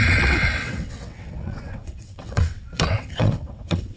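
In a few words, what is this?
spray can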